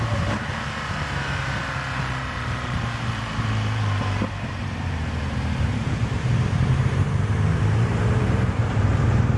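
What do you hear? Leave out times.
Motorcycle engine running on the move with wind rush, its pitch rising and falling as the throttle opens and closes.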